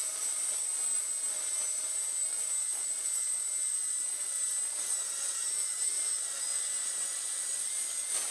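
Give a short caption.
Electric angle grinder with a cut-off disc cutting through a rusty steel car wheel rim: a steady, harsh grinding with a high whine that drops in pitch at times. The sound shifts abruptly several times.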